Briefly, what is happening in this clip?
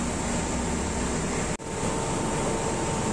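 Loud, steady engine-room noise from other running diesel generator sets and machinery: a continuous low drone with a faint whine over it.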